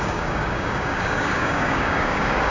Bonis Ave, Scarborough, ON, Canada - Nightime Street
Golden Horseshoe, Ontario, Canada, September 2020